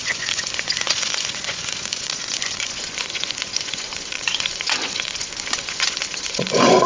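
Sliced onions sizzling in oil in a frying pan over a campfire: a steady hiss with scattered small crackles. About six and a half seconds in comes a louder burst of stirring and handling.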